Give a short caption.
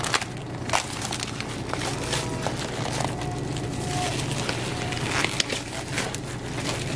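Plastic cling film crinkling and crackling as it is peeled off takeout food trays, over a steady low hum.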